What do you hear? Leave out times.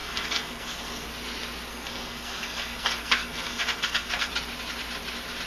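Nylon paracord rustling and swishing as it is pulled through loops and drawn tight into Cobra knots, with many small scratchy ticks and a few sharper swishes, over a faint steady hum.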